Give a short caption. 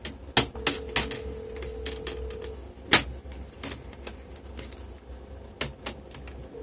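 Sharp plastic clicks and snaps, irregular and scattered, as the clip-on plastic screen bezel of an HP 250 G6 laptop is pried loose by hand.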